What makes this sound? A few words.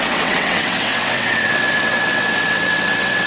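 circular saw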